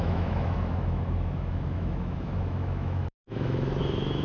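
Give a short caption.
Street traffic: motor vehicle engines running with a steady low rumble.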